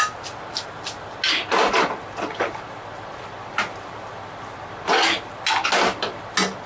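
Metal tongs clicking and clattering against a metal frying pan as spaghetti is tossed in its sauce: scattered single clicks, then two busy clusters of clatter, one around two seconds in and one near the end.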